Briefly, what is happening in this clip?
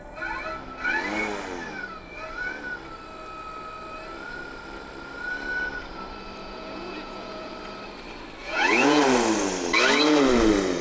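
Coaxial 30-inch four-blade propellers on brushless electric motors, buzzing as they rise and fall in pitch with the throttle.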